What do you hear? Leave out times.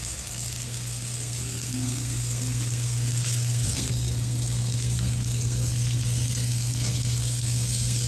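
Food frying in a pan: a steady sizzle with occasional small clicks.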